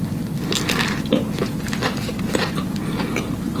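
A person chewing a bite of vegan buffalo chicken burger, close to the microphone: quiet mouth sounds with scattered faint clicks and one sharper click a little over a second in.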